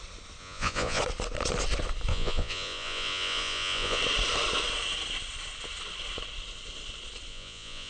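Wind rushing over the microphone and snow scraping beneath the rider on a fast descent of a groomed run. From about a half to two and a half seconds in there is a loud stretch of buffeting and sharp knocks, and a steadier hiss follows.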